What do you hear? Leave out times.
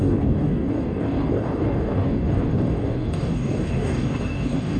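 Freight train rolling, heard from aboard a car: a steady heavy rumble of wheels on rail.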